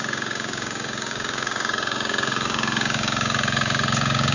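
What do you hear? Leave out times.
A small engine running steadily at a constant speed, with an even low hum.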